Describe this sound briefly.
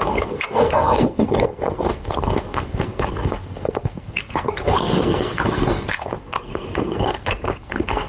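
A person chewing mouthfuls of Korean-style bibimbap rice and spicy kimchi soup, eaten close to the microphone for mouth sounds, with many quick wet mouth clicks.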